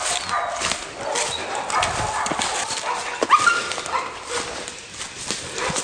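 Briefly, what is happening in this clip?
Hog-hunting dogs barking as they hold a wild hog at bay.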